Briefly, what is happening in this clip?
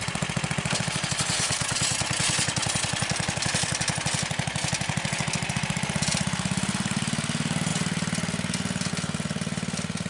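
Small riding-lawn-mower engine running hard as the chain-driven cart is driven.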